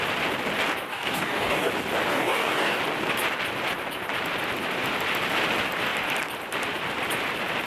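Steady rushing hiss of a road bike at speed: tyres on asphalt and wind over a helmet-mounted camera, with faint scattered ticks and a couple of brief dips.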